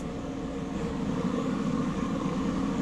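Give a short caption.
Steady machine hum with a few fixed tones, broken by two short hisses.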